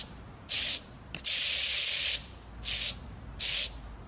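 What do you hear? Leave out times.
ANNAX 16x30 electromechanical flip-dot display running a test pattern.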